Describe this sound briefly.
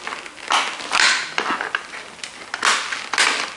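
Heavy lug-soled leather boots stomping on and grinding down a vintage toy Corvette on a board, giving irregular sharp cracks and crunches as the car body bends and breaks, with grit scraping under the soles between the louder stomps.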